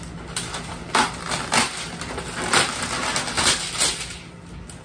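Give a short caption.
Irregular clicks, knocks and rustling as an electric airsoft AK-47 and its parts are handled and tugged at in a moulded packaging tray.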